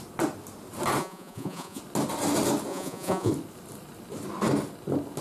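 A utility knife cutting the packing tape on a cardboard box: a series of short, irregular scraping rasps, with one longer stroke a little before the middle.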